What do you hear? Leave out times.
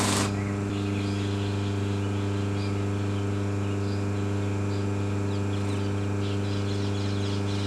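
Electric motor spinning a stitched cotton buffing wheel with a steady hum.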